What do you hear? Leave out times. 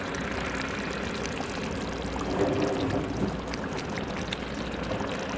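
Beef bone curry boiling in a metal pot over a wood fire.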